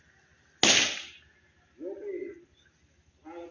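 A single sharp bang about half a second in, the loudest sound present, dying away within half a second. It is followed by two short snatches of a voice in the background.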